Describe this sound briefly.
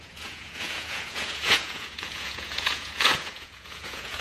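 Plastic bubble-wrap pouch crinkling and rustling as it is pulled open by hand.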